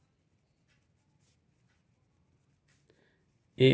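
Pen writing on paper: faint, short strokes of the nib as words and symbols are written. A voice begins just before the end.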